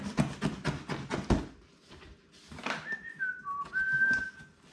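Cardboard box flaps and cut packing tape being pulled open by hand, a quick run of crackles and scrapes in the first second and a half. Then, about three seconds in, a man whistles four short notes, falling and then rising again, the last one held for about a second.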